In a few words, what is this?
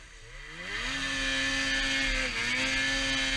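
snowmobile engine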